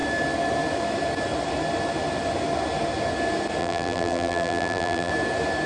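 Steady rushing fan or ventilation noise with a thin, constant high whine running under it.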